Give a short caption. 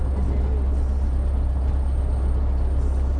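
Light single-engine airplane's piston engine and propeller heard from inside the cockpit, running steadily at low taxi power with an even, low drone.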